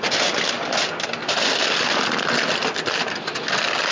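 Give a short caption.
Aluminium foil crinkling and crumpling as it is folded and pressed by hand around a rack of smoked beef ribs, in uneven bursts.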